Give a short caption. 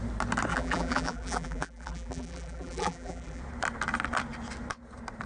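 Blu-ray discs being handled in a steelbook's clear plastic disc tray: several quick clusters of clicks and taps of disc on plastic.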